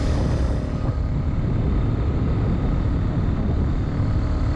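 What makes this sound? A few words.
moped engine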